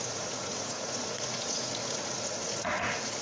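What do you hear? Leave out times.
Flour-dredged chicken pieces shallow-frying in hot oil in a pan, a steady sizzle.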